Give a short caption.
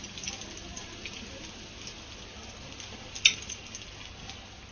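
Ghee sizzling faintly around litti balls roasting in an appe pan.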